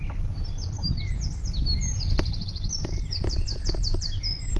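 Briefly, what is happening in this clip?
Songbirds singing, with fast high trills and short chirps coming one after another. A steady low rumble runs underneath.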